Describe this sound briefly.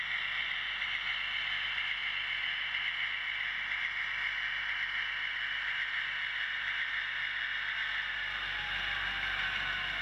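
Steady mechanical whir and hiss of OO-gauge DCC model trains running on the layout.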